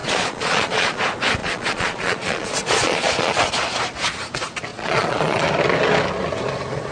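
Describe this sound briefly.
ASMR scratching and rubbing sounds.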